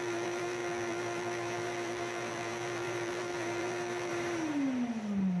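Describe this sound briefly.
Shop vacuum running steadily with a high motor whine as its hose sucks dirt from a garden tractor's frame.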